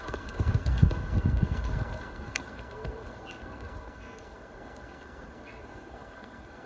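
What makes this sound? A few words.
horse hooves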